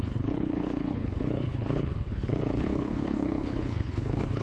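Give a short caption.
Yamaha YZ450FX dirt bike's single-cylinder four-stroke engine, heard close from the bike itself on a rough trail. It revs up and eases off again and again, with clatter from the bike over rocky ground.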